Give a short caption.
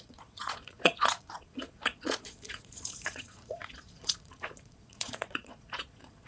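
Fried chicken wings being bitten and chewed: irregular sharp crunches of the fried coating between quieter chewing.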